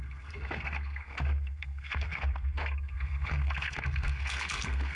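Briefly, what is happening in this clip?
Water slapping and splashing around a stand-up paddleboard and its paddle strokes, recorded by a board-mounted GoPro with a steady low wind rumble on its microphone.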